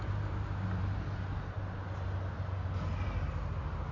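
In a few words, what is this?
car door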